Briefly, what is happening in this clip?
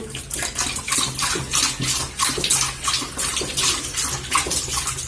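A Doberman drinking from a running washbasin tap: water pours into the sink and splashes irregularly as the dog laps at the stream.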